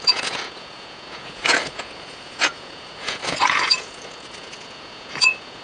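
Handling noises from the painting desk: several short rustles of the sheet of watercolour paper being shifted and held down, with a few sharp, separate clicks or taps in between.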